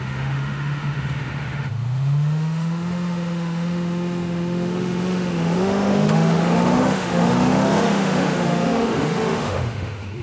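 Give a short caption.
Land Rover engines revving and labouring off-road in mud and on a steep bank, the pitch rising and falling, over several abrupt cuts. The last stretch is a steady engine drone.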